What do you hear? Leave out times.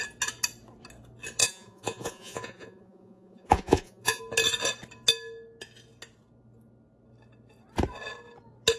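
Kitchen clatter of containers and dishes being knocked, set down and clinked during a fridge clean-out, with a cat meowing now and then.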